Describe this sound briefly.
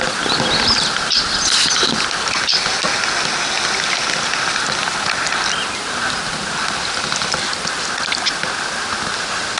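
Marsh birds calling from the cattails.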